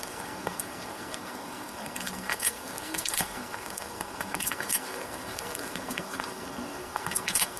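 A metal bench scraper clicking and clacking against a silicone pastry mat as dough is cut into portions. The sharp clicks come in four short clusters, the loudest near the end.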